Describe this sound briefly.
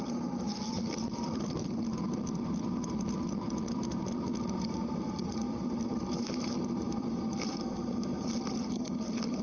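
Steady rolling noise of a bicycle ridden on asphalt, picked up close to its knobby front tyre: a constant rumble with a faint hum that drifts slightly up and down with speed, and scattered small clicks and rattles.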